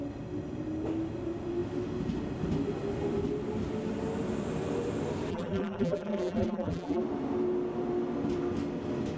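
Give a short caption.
JR West 115 series electric train pulling away: the whine of its traction motors and gears rises in pitch as it gathers speed, getting louder, with wheels clacking over rail joints as the cars pass.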